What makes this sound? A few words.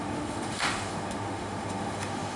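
phone case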